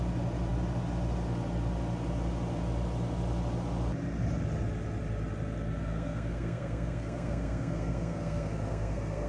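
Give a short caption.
Massey Ferguson 385 tractor's four-cylinder diesel engine running steadily under load, driving a wheat thresher through its PTO shaft.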